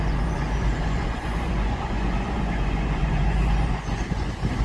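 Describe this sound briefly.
Steady low drone of a Virgin Trains Voyager diesel multiple unit's underfloor engines idling at the platform.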